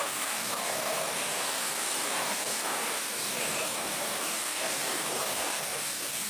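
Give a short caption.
High-pressure washer lance spraying water onto a car's rear bumper, side panels and wheel: a steady, unbroken spray noise.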